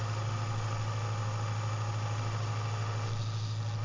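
Small bench sander with a narrow vertical belt running, giving a steady low hum. A fret's end is being rounded and deburred against the belt.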